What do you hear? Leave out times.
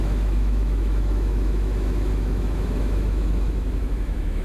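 Class 43 HST power cars' Paxman Valenta diesel engines running loudly, with a train horn sounding.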